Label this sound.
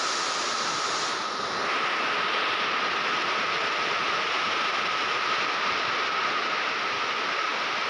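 rushing noise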